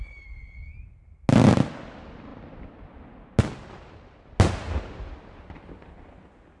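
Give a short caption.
Aerial firework shells bursting in the sky: about six loud booms.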